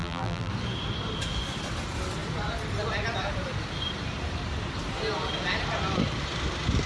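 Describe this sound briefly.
Steady city road traffic, a low rumble of passing vehicles.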